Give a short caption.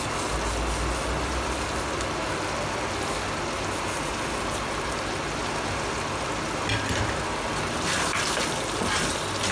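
Mutton karahi frying in a non-stick wok, a steady soft sizzle.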